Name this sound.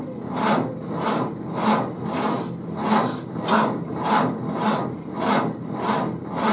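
car engine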